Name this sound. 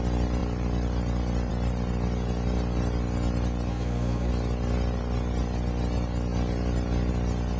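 hum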